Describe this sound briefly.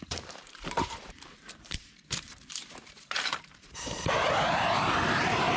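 Dry sticks and branches snapping as they are broken up for campfire kindling: a run of sharp cracks at irregular intervals, with thunks of firewood being set down.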